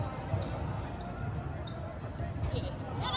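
Indoor basketball game: steady, reverberant hall noise of players and spectators, with a few faint knocks of the ball on the hardwood court. A brief high-pitched sound comes near the end.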